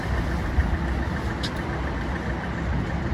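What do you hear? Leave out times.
Outdoor street ambience at night: a steady low rumble of traffic, with a few sharp clicks.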